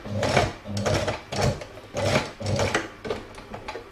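Domestic electric sewing machine stitching slowly through layered quilted fabric. The motor hums and the needle strokes come in a regular pulse of about three every two seconds, stopping about three seconds in.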